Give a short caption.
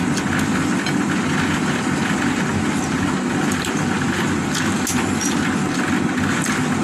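Eating by hand with mouth sounds: scattered soft clicks and small crunches of chewing rice and roast chicken, over a steady background hum.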